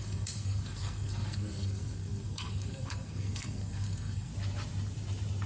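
A handful of short, sharp, irregular clicks from a ratchet and 13 mm socket being fitted to and worked on a car's sump drain plug, over a steady low hum.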